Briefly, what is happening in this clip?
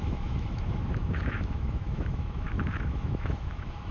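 Steady wind noise buffeting the microphone of a handlebar-mounted camera on a road bike moving at about 40 km/h.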